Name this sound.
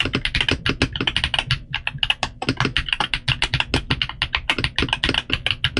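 mechanical keyboard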